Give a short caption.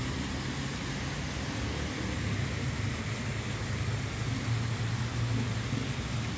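Water cascading down a tiered fountain: a steady rushing hiss over the low hum of city traffic.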